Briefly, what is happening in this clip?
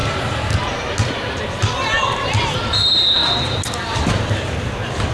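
Basketball bouncing on a gymnasium floor.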